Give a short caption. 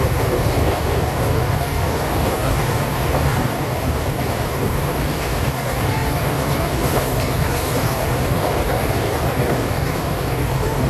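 Twin ALCo WDG-3A diesel locomotives, each with a 16-cylinder ALCo 251 engine, chugging steadily with a deep throb, mixed with the clatter of wheels on rail.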